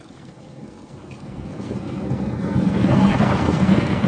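Rushing, swirling water, growing steadily louder from about a second in until it is loud near the end.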